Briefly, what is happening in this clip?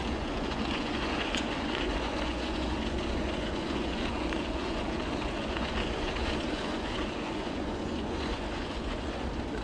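Bicycle ride on a trail: the steady rolling noise of the tyres on the trail surface, with wind rumbling on the microphone.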